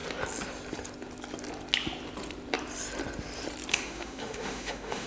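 Close-miked wet eating sounds: chewing, lip smacks and sticky mouth and finger noises, with a few sharp clicks scattered through.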